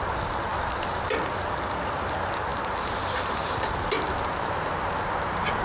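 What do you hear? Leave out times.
Marinated shark-meat kebabs on metal skewers sizzling over hot charcoal: a steady hiss with a few sharp crackling pops.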